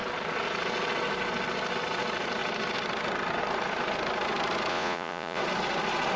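Helicopter droning overhead, a steady engine and rotor noise that grows slightly louder.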